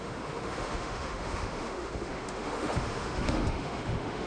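Sea washing against shoreline rocks, with wind rumbling on the microphone; the wash swells louder a little past halfway, and a few faint clicks sound over it.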